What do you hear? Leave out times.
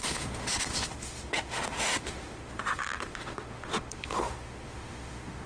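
Paper instruction leaflet and cardboard perfume box handled close up.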